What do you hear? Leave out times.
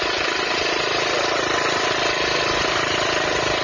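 Minibike's small engine running at part throttle while riding.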